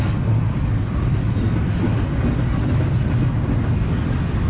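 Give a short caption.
Double-stack intermodal well cars of a freight train rolling steadily past close by: the continuous low rumble of steel wheels on the rails, with a few faint clicks.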